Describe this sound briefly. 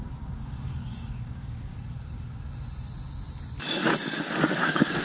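Low steady rumble of road traffic.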